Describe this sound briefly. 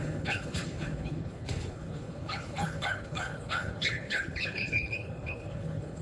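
Short, sharp animal calls coming in several scattered clusters over a steady low hum.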